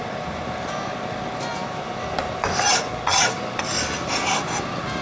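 A kitchen knife scraping across a wooden cutting board, with a few short rasping strokes about two and a half seconds in, over a faint steady hum.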